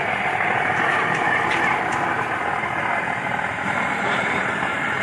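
Steady outdoor street noise of traffic, with voices in the background.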